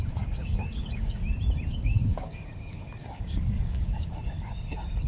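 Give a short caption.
Rio Grande wild turkey gobbling amid many songbirds chirping and whistling, over a low rumble of wind on the microphone.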